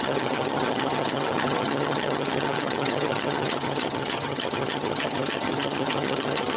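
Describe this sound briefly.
Brother NV2600 computerized embroidery machine stitching at speed: a fast, even needle clatter that briefly dips a few times.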